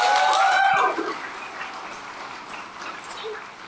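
Audience applauding and cheering, loudest in the first second, then dying away over the next couple of seconds.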